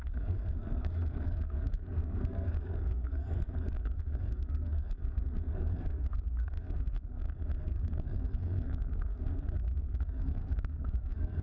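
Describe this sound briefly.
Steady low rumble of wind buffeting the microphone on a moving cyclocross bike, mixed with tyre-on-road noise, with occasional faint clicks.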